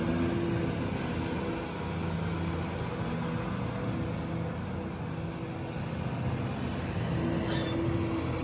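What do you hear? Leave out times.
Kobelco SK350-8 crawler excavator running, its diesel engine and hydraulics under changing load as the boom, arm and bucket are worked.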